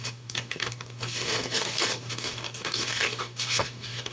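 Paper banknotes rustling and crinkling as they are handled and slid into a paper cash envelope, with irregular short rustles and a sharp snap about two seconds in.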